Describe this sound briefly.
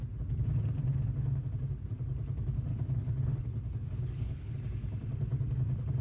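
Pickup truck's drivetrain heard from inside the cab while driving on a snowy road in four-wheel drive, making a drum-like beat over the steady low rumble of engine and tyres. The driver puts it down to the four-wheel drive not working properly.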